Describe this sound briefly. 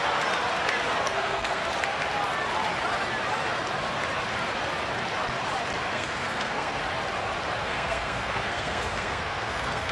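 Ballpark crowd noise: a steady din of many voices.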